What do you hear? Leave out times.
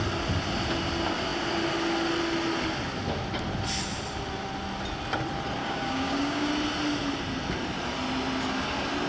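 Volvo EC210B excavator's diesel engine running steadily under working load, its tone dipping in pitch briefly a few times.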